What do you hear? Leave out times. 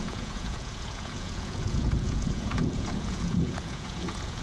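Floodwater rushing across a paved driveway and pouring into a gap between lifted paving slabs: a steady rushing noise.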